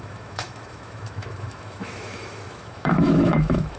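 A cooking utensil knocking against the cooking dish while food is added: one sharp knock, then a quick cluster of ringing knocks about three seconds in, over food sizzling faintly.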